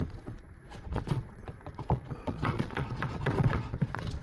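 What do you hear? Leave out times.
Hand work on a wooden dog house: irregular knocks, taps and rustling as pieces are handled and fitted.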